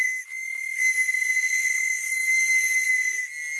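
A steady high-pitched whistling tone with fainter higher tones above it, over faint scattered sounds lower down.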